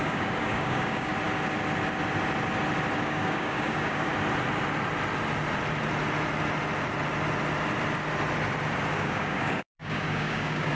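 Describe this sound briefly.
An engine running steadily and loudly with a constant low hum, unchanging in speed.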